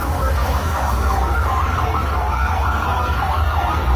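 Ambulance siren in a fast yelp, its pitch sweeping up and down about three times a second, over a steady low hum.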